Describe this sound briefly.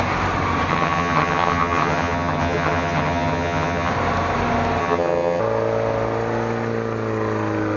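Off-road trucks' engines running, in several clips that cut abruptly from one to the next.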